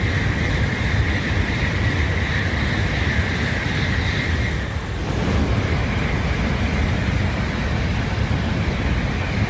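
Tokaido Shinkansen bullet train passing through the station at high speed without stopping: a loud, steady rush of air and wheels with a whistling tone over a low rumble, dipping briefly about four and a half seconds in.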